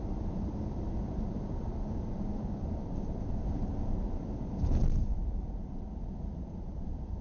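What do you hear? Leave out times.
Car driving at a steady speed, heard from inside the cabin: a continuous low engine and tyre rumble.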